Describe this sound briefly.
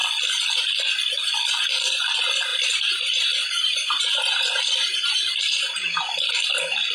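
Water running steadily from a kitchen tap, a continuous hiss.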